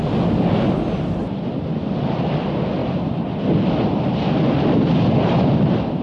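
Lava fountains spattering from an erupting fissure on Eyjafjallajökull volcano, heard as a dense, steady low rumble, with wind buffeting the microphone.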